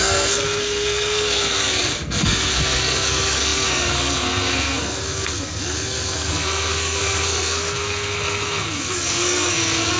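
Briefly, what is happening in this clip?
Toy RC excavator's small geared electric motors whining as the boom, arm and bucket move and the tracks slew.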